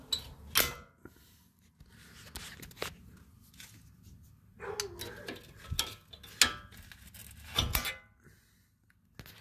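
A screwdriver prying and scraping at the steel retaining clip on a rear brake caliper, with irregular metal clicks and clanks as the tool slips and catches; the clip is stubborn and hard to get off.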